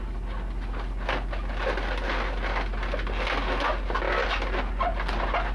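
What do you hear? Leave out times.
Latex modelling balloon squeaking in irregular short bursts as it is twisted, rubbed and pinched by hand.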